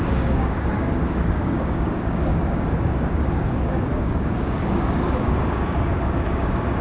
Sound effects > Other
AMBPubl Cinematis FieldRecording TunnelAmbience Distant
A moderate city ambience near a tunnel with traffic layers and distant tunnel resonance. Recorded with a Zoom H1. --- The big Year-End Holiday discount is here. Get my entire discography at 90% off. Enjoy — and have fun!
ambience, bike, car, city, distant, environmental, field-recording, layers, people, resonance, street, traffic, tunnel, urban